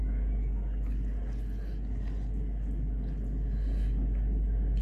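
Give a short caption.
Fingers squashing and mixing cooked rice with dal on a glass plate, with faint wet clicks.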